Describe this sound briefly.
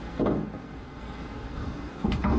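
Several knocks and clunks against the boat's fiberglass hull as a part is worked loose and pulled out of the rear compartment.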